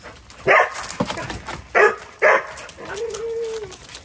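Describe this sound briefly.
Dog barking in short, sharp single barks.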